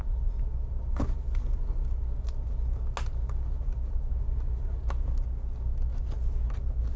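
Metal pry tool working a plastic laptop screen bezel loose from its adhesive tape: three sharp clicks about two seconds apart over a steady low hum.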